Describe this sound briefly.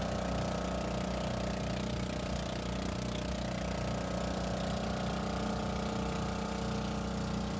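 Outrigger boat's engine running steadily under way.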